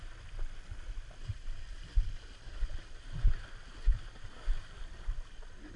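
Water sloshing around a surf boat's hull as the crew wade it through shallow water, with irregular low thumps, the loudest about halfway through.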